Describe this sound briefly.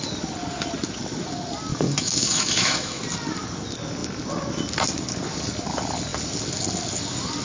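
A stuffed paratha frying in oil on a flat iron tawa over a wood fire.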